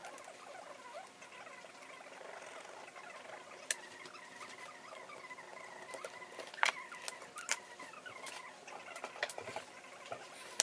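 Hands handling leather pieces, a marker and a paper strip on a cutting mat: light scratching and rustling, with a few sharp clicks and taps of tools and leather set down.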